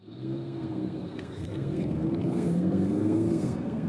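Car engine running at idle, a steady low hum that fades in over the first half second, with its pitch wavering slightly and a few faint clicks.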